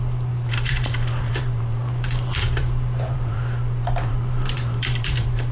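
Computer keyboard keys clicking in a few short groups of keystrokes, over a steady low electrical hum.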